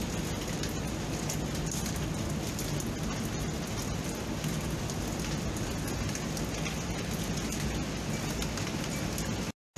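Steady rain: an even hiss of falling rain, flecked with many small drop ticks. The sound cuts out completely for a split second near the end.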